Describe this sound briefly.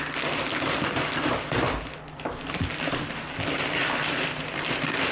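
Wrapping paper rustling and a cardboard toy box being handled.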